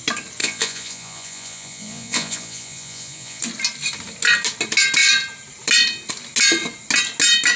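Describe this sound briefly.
Popcorn kernels popping in a pan under a metal lid.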